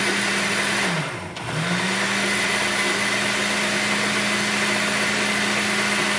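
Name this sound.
blender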